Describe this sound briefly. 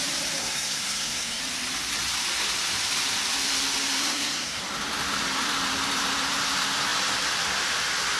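N gauge model trains running on the track: a steady whir of small locomotive motors with the hiss and rattle of wheels on rail.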